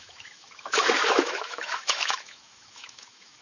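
Small water splashes and trickling as a mudskipper skips across the surface of a shallow pool, in two short bursts about a second apart.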